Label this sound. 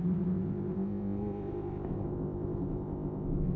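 car engine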